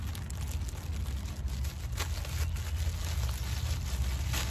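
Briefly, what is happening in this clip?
Clear plastic bag crinkling as it is handled and shaken open.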